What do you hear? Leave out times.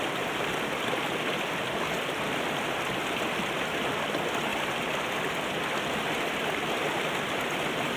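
Shallow rocky river running over and between boulders in small rapids: a steady, even rush of flowing water.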